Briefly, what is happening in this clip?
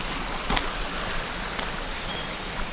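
Steady hiss of rain falling in woodland, with a low rumble underneath.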